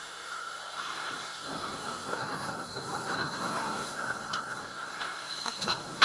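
Small narrow-gauge steam tank locomotive standing with steam up, hissing steadily. A few sharp clicks come near the end.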